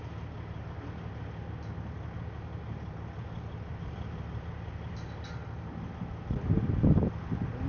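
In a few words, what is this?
thunder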